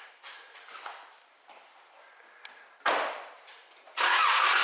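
Car door opening, then slammed shut about three seconds in; about a second later the 2011 Dodge Charger's engine starts and runs loudly, showing that the freshly installed battery has cranked it.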